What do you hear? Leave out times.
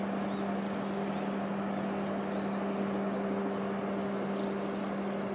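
Passing LNG carrier's machinery giving a steady low hum over a steady rushing noise.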